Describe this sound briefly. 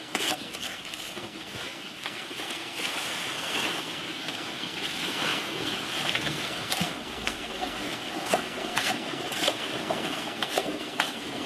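Large leafy plant stalks being handled, rustled and snapped, giving many irregular sharp snaps and crackles over a steady background hiss.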